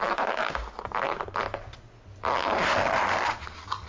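Clear plastic lid being pried and pulled off a disposable takeout food container, the thin plastic crackling in short bursts, then a longer, louder crackle about two and a half seconds in and a sharp snap just before the end as it comes free.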